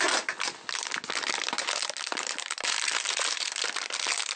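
Thin plastic toy packaging crinkling and crackling as it is handled, in a continuous run of rapid crackles with a few small knocks, while a small toy figure is taken out of its blind-bag container.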